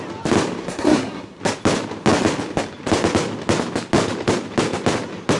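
Firecrackers going off in a rapid, irregular string of sharp bangs, about three or four a second.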